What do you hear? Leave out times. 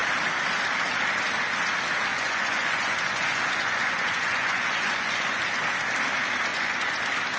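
A large congregation applauding in a church.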